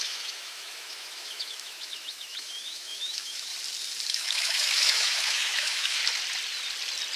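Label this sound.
ocean waves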